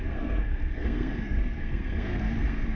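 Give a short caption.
Enduro dirt bike engine working hard up a steep climb, revving up and falling back again and again as the throttle is worked.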